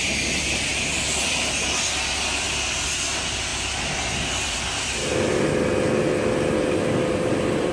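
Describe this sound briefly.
Steady hiss of a car-wash pressure washer spraying.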